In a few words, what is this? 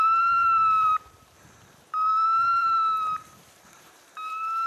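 beeper collar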